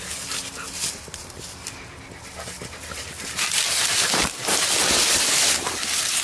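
Beagles panting close by after the chase. Partway through, a sharp rustle, the loudest sound, then louder brushing and rustling.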